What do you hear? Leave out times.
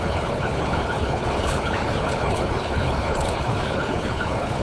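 Steady engine and road noise inside a Temsa Maraton coach cruising on a motorway.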